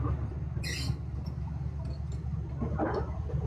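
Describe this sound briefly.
Low, steady diesel rumble of a tracked hydraulic excavator working.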